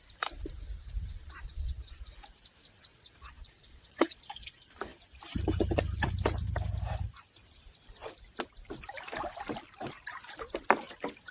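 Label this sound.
insect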